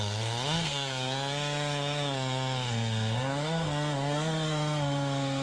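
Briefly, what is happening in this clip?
Husqvarna two-stroke chainsaw running and cutting through logs into firewood rounds. Its engine note dips and recovers again and again as it cuts.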